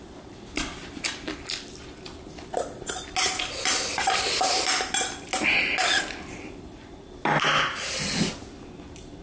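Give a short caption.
A metal fork and a small steel bowl clinking and scraping against a plate of chow mein noodles, in many short clicks and a few longer scrapes, with some chewing.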